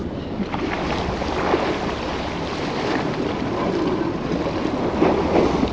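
Wind and choppy sea water slapping around a fishing boat: a steady rush with a constant low rumble underneath and irregular splashes.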